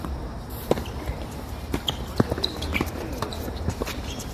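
Tennis ball being struck by rackets and bouncing on the court during a rally: short sharp pops, the loudest about a second in and again about a second and a half later, with lighter knocks between.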